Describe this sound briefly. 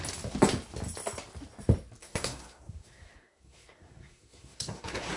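English springer spaniel puppies playing: scrabbling and scuffling on a wooden floor.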